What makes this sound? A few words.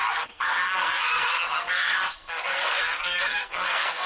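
goose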